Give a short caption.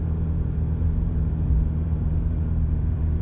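Car engine hum and road rumble heard from inside the cabin as the car drives steadily along a hill road.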